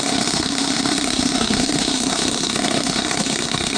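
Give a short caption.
Conley 120 DOHC four-stroke model glow engine turning a wooden propeller.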